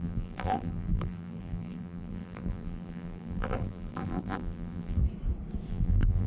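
A few short knocks and rubbing sounds, with faint voices in the background at times.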